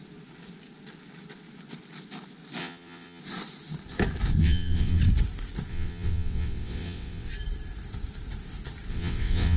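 Footsteps crunching on gravel, a run of short irregular clicks. About halfway there is a sharp knock followed by a brief ringing tone, and a low rumble comes in after it.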